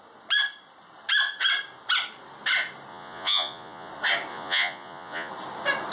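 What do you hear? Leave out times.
A small dog barking in play: a string of short, high yaps at irregular spacing, sometimes two or three in quick succession.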